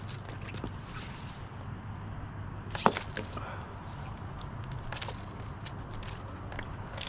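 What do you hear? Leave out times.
Tree climber's gear clinking and knocking while he moves in the tree.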